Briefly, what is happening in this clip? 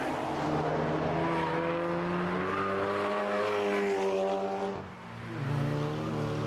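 A run of road cars driven hard on a race track, passing one after another through a corner, engines revving up and down as they brake and accelerate.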